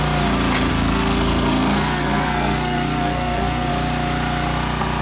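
Small engine of a trailer-mounted automated SPT drilling rig running steadily and driving its hydraulics, with a steady whine over it. About half a second in the note changes and wavers for a few seconds as a hydraulic control lever is worked and the rig's mast moves.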